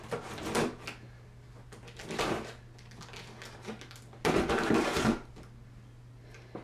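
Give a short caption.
Scissors cutting through the packing tape on a cardboard shipping box, in a few short bursts.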